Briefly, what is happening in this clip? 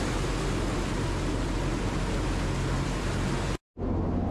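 Tour boat's engine running steadily under a loud, even rush of water and wind.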